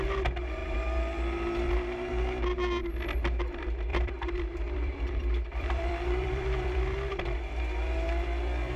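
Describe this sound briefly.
BMW M3 E46 CSL rally car's straight-six engine heard from inside the cockpit at stage pace, its pitch climbing under acceleration and dropping back again and again with gearchanges and braking, over a constant deep road rumble.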